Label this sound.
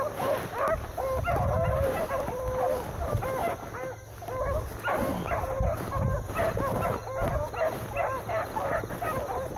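beagle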